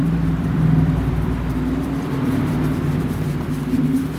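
A motor or engine running steadily with a low hum that wavers slightly in pitch. A deeper rumble under it drops away about two seconds in.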